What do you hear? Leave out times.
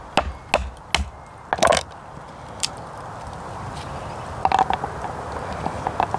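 A knife knocking on a cooked lobster claw's shell against a wooden chopping board.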